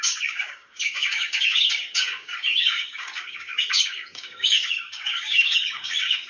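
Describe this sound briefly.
A group of pet budgerigars chattering and warbling without pause, with many sharp chirps and squawks mixed in.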